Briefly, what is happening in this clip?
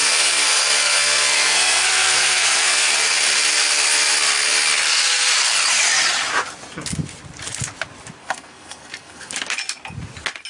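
Two rotary hammers, a Metabo UHE 2850 Multi and a Makita HR2810, hammer-drilling into a concrete block together.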